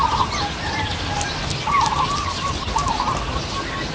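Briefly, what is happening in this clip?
Fowl clucking.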